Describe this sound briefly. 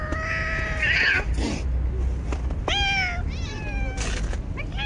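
Stray cats meowing for food, short calls one after another throughout.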